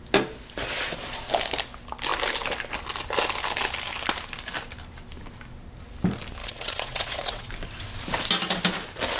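Clear plastic bags crinkling and rustling as hands unwrap blue silicone intake couplers: an uneven stream of rustles with short, sharper crackles.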